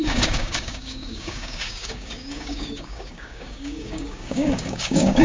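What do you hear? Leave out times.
Homing pigeon cooing.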